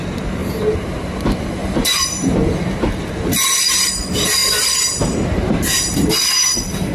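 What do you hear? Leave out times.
Class 387 electric multiple unit running past.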